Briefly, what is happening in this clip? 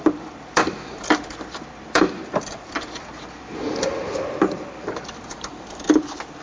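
Irregular sharp metal clicks and clinks of a ratchet, socket and extension turning out a 10 mm bolt on the intake manifold.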